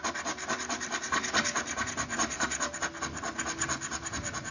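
A 1916 Canadian one-cent coin scratching the coating off a lottery scratch-off ticket in quick, even strokes, about eight a second, stopping abruptly near the end.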